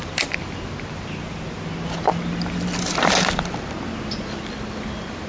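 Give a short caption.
Baitcasting reel being cranked, a faint steady whir.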